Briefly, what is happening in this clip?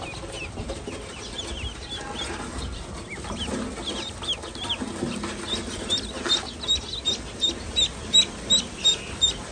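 A brood of newly hatched ducklings peeping.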